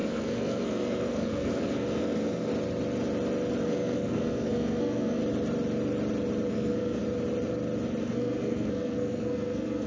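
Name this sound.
motorcycle engine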